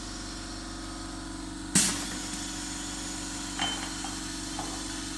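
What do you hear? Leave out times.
Single-head pneumatic piston paste filling machine cycling.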